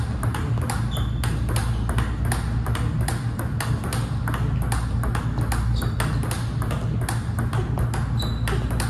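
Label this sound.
table tennis ball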